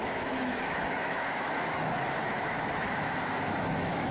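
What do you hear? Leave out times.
Rolling-highway freight train of lorries on low-floor wagons passing close by.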